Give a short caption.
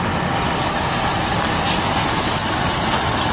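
Steady drone of a running engine or machine in the background.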